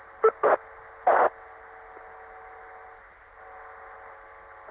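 Open amateur-radio channel heard through a 2-metre FM repeater: a steady hiss with a faint hum of steady tones, broken by three short bursts of sound in the first second and a half. It is dead air, with no reply coming back over the link.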